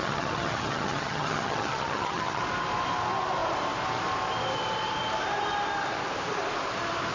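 Church congregation applauding: a steady mass of clapping from a standing crowd, with a few voices calling out over it.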